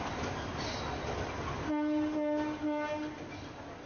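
Train horn on a Matheran Hill Railway narrow-gauge train sounding a quick run of three or four short toots, over station crowd noise.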